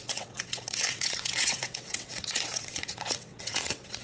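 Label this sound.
foil wrapper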